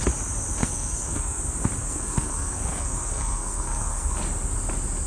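A steady, high-pitched chorus of insects, with walking footsteps about two a second beneath it.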